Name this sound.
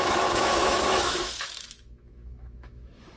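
power ratchet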